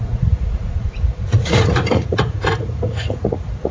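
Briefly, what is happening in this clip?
Scattered light clicks and knocks from hands working behind an outdoor air conditioner unit.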